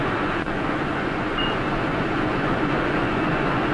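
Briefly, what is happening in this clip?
Steady mechanical rumble of a tire-testing machine running.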